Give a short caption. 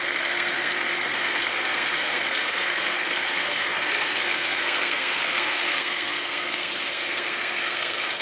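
Old flat-belt-driven American sash sticker (a sash moulding machine) running just after start-up: a loud, steady mechanical clatter and whir of belts, pulleys, gears and the spinning cutter head, with its knives taken out.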